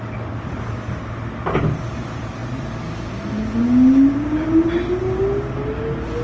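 Tobu 9000 series electric train's traction motors whining, the tone climbing steadily in pitch from about halfway through as the train accelerates, heard from inside the car. A single sharp knock comes about one and a half seconds in.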